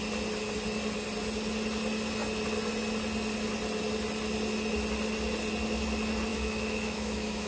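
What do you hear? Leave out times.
Electric stand mixer running steadily, its beaters mixing chocolate cake batter in the bowl: an even motor hum, not very loud.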